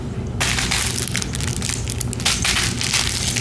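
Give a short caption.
Close rustling and crinkling from a puppy at play on a shaggy rug.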